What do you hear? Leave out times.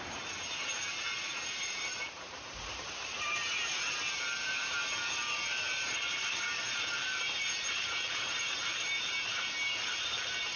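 Angle grinder grinding a steel sleeve that spins in a lathe chuck: a steady, loud high hiss and screech of the disc on metal.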